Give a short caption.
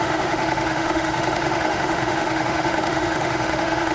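Wolf 300 bar high-pressure air-gun compressor and its cooling fan running steadily, an even mechanical hum that does not change, as it builds pressure to fill an air rifle.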